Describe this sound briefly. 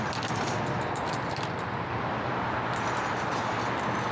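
Steady outdoor city ambience: a low, even hum of distant road traffic, with a few faint light clicks scattered through it.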